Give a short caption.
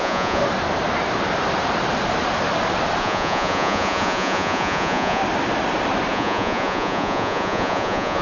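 Surf breaking steadily on a sandy beach, a constant wash of wave noise.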